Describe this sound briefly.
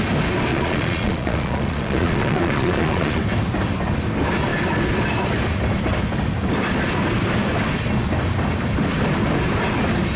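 CSX freight train of tank cars rolling across a railroad diamond crossing: a loud, steady rumble of wheels on rail.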